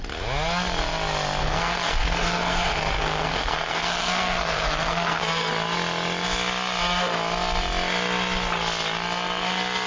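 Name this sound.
small engine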